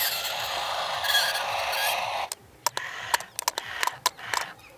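Remote-control toy excavator digging: a steady scraping hiss for about three seconds that cuts off suddenly, then scattered sharp clicks of gravel and small stones.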